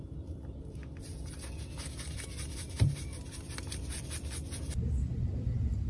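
Dry rub shaken from a spice shaker onto raw chicken in a stainless steel bowl: a faint, fine scratchy rattle lasting a few seconds, with a single dull thump about halfway through.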